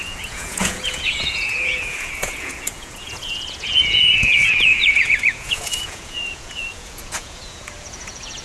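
Small songbirds chirping and calling, with a quick run of trilled notes near the middle, over a faint outdoor background and a few soft knocks.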